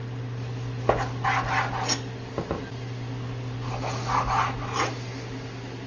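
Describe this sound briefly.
Chef's knife slicing raw duck breast into strips on a wooden cutting board: short runs of knife strokes knocking and scraping on the board, with pauses between them. A steady low hum runs underneath.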